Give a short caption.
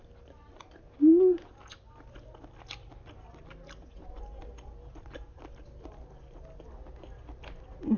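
Close-up chewing of a spicy rice-noodle salad, with many small wet mouth clicks.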